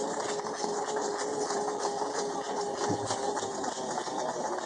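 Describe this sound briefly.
Audience applauding: a dense spatter of hand claps, with a steady hum running underneath.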